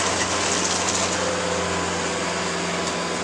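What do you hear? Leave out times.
Bobcat 753 skid-steer loader's diesel engine running steadily, with scattered crunching, clattering and knocks of corrugated sheet metal and timber as the shed is torn down.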